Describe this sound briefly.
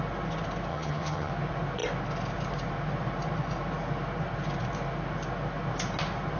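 A kitchen knife slicing a raw carrot held in the hand.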